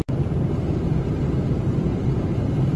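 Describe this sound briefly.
Steady low rumble of airliner cabin noise from a Boeing 777-300 in flight, from the engines and airflow. Three very brief dropouts break it where clips are joined.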